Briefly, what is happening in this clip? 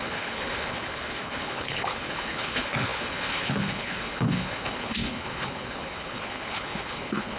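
Water poured from a plastic jerrycan into a small container.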